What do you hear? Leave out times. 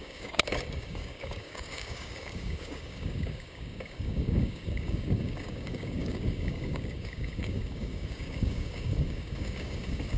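Wind rumbling and buffeting on the microphone of a chest-mounted camera on a bicycle riding a bumpy dirt and grass trail.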